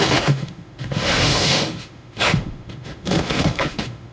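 Blade slitting the packing tape along the seam of a cardboard shipping box: two rasping strokes in the first two seconds, then a sharp scrape and a run of small taps and knocks as the cardboard box is handled.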